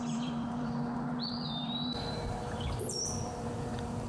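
Wild songbird calls: a high, downward-sliding whistle about one and a half seconds in, then a short, higher chirp that drops in pitch about three seconds in.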